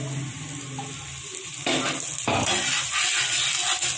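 Paratha frying in oil on a flat griddle (tawa), with a steady sizzle. A metal spatula knocks sharply against the griddle twice around halfway through, then scrapes and clatters lightly as the paratha is pressed and turned.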